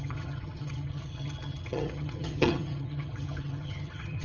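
Kalai dal with bottle gourd leaves simmering in an open pan, with faint bubbling and crackling over a steady low rumble. There is a sharp clink a little over halfway through.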